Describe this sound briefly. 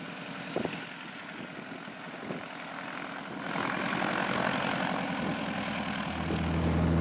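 Small propeller aircraft engine growing steadily louder as it approaches.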